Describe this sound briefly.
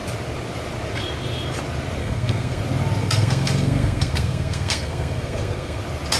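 Irregular sharp metal knocks and clinks as the aluminium crankcase half of a Royal Enfield 500 engine is lowered onto the other half and seated by hand.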